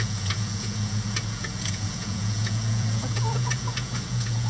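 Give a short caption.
Hens pecking at a hanging head of red cabbage skewered on a metal rod, making irregular sharp taps over a steady low hum.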